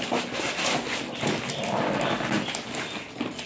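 Unboxing a parcel: a cardboard box being handled and opened amid crinkling plastic shipping bags, giving an irregular run of rustles, taps and knocks.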